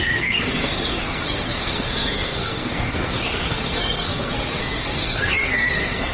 Freidrichsbrunnen - Morgenstimmung am Bachlauf
Leises Murmeln des Baches, Vogelstimmen